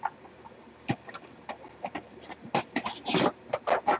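Trading cards being handled on a tabletop mat: a scatter of light taps, slides and rustles, sparse at first and busier in the second half.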